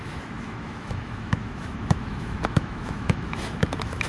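Soccer ball being juggled and worked with the feet on artificial turf: a series of short, sharp taps of the ball, about two a second, starting about a second in.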